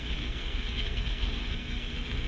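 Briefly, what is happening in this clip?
A small boat's outboard motor running steadily at low speed, holding an even drone, with wind rumbling on the microphone.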